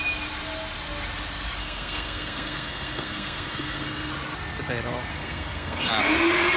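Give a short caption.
A self-serve car wash's handheld air-blower dryer running loud with a steady whine.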